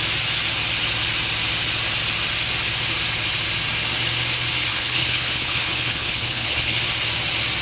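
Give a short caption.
Jodel DR1050 light aircraft engine running steadily with wind hiss, heard in the cockpit while landing.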